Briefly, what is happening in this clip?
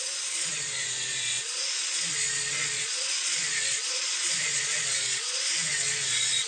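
Angle grinder with a cut-off disc cutting through the steel casing of an oil filter.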